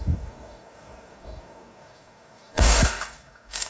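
A single shot from a Henry H001 lever-action .22 rimfire rifle: one sharp crack about three seconds in with a short ringing tail. No clang from the steel target follows, so the shot is a miss. A few soft low knocks come at the start.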